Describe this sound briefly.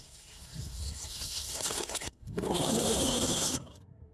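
Small glass jars packed with plastic balls slide down a ramp with a building rough scraping.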